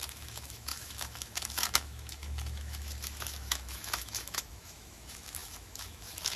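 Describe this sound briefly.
Clear plastic bag crinkling and crackling in irregular sharp bursts as it is untied and unwrapped from the base of a plumeria cutting.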